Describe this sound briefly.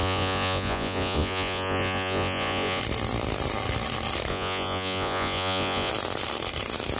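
Electric arc welding on thick steel plate.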